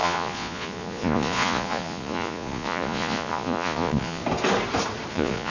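Irregular hollow plastic knocks and scrapes as puppies paw, nose and push an overturned plastic laundry basket across a rug.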